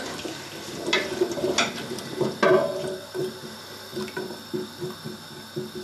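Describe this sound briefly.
Wooden spoon stirring diced potatoes in stock in a stainless steel stockpot: liquid sloshing.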